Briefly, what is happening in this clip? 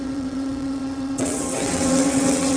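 Flow waterjet cutting head hissing as its jet cuts a gasket sheet, switching on and off in bursts.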